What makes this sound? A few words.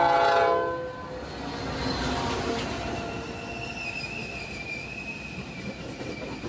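train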